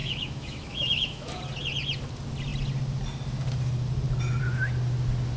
Unnamed Road, Haifa, ישראל - Haifa
field recording sunny Haifa